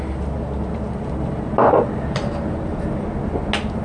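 A few small clicks and taps from a liquid foundation bottle being handled: one about two seconds in, a fainter one just after, and a sharper click near the end.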